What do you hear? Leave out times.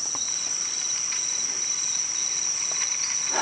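Steady, high-pitched drone of Amazon rainforest insects.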